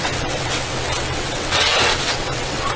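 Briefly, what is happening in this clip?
Two cats squabbling over a bowl of milk.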